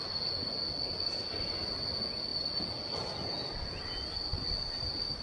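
Insects droning in one steady high-pitched note, over a low rustling background.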